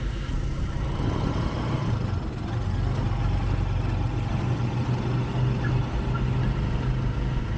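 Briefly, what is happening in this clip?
Motorcycle engine of a sidecar tricycle running steadily while riding, heard from inside the sidecar along with road noise.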